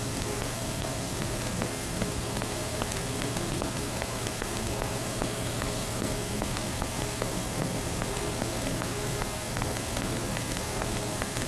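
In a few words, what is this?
static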